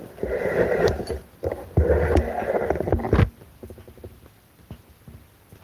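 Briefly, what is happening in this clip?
Rustling of a fleece blanket in two bursts as a cat gets up and moves about on it.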